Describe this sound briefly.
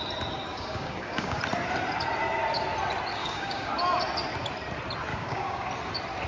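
Basketball game sounds on a hardwood court: the ball bouncing and dribbling, short high sneaker squeaks, and a continuous murmur of players' and spectators' voices, all echoing in a large gym.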